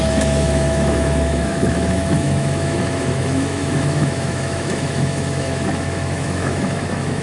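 Car interior noise: the engine's low hum while waiting in traffic, over a steady hiss of rain and wet road. The hum drops a little about one and a half seconds in.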